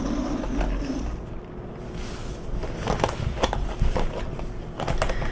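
Fast-food paper and cardboard packaging rustling as a Big Mac is handled and opened, with a few sharp taps and clicks about halfway through.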